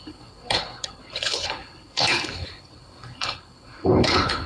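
Ice cubes dropped one at a time into liquid in a stainless-steel mixer-grinder jar, making about six separate clinks and plops. The last, near the end, is the longest and loudest.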